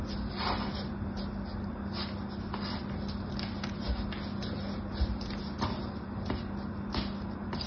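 Kinetic sand crunching and crumbling as hands squeeze and press a lump of it, an irregular run of faint crackles and sharp ticks, with a steady low hum underneath.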